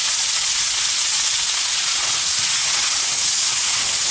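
Meat and onions frying in a sadj pan over a campfire: a steady, even sizzle.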